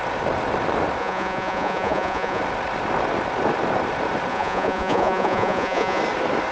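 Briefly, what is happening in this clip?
A 1973 Case 1370 tractor's A504DT six-cylinder turbo diesel engine running steadily.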